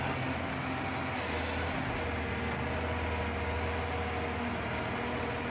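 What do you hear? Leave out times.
John Deere 1270G forestry harvester running steadily, its engine and hydraulics droning.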